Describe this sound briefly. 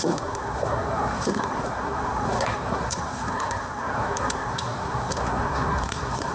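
Quarter-inch-drive ratchet with an 11 mm socket clicking in short, irregular runs as it tightens the carburetor's mounting nuts, over a steady background hiss.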